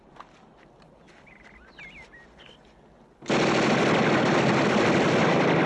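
A few faint bird chirps, then about three and a half seconds in a submachine gun opens up in one long, loud, unbroken burst of automatic fire.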